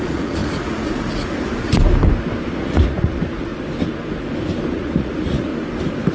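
Hand chisel paring shavings off a driftwood wand blank: a few sharp knocks and scrapes, the loudest about one and a half and two and a half seconds in, with smaller clicks later, over a steady background hum.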